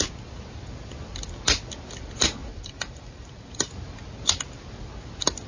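Number wheels of a brass combination padlock clicking as they are turned one digit at a time by thumb, about six sharp clicks spaced a second or so apart. The shackle is held pulled so each number can be felt for binding, the way the combination is decoded one wheel at a time.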